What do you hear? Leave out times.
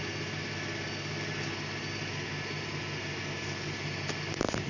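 John Deere 6150R tractor's diesel engine running steadily under load while ploughing.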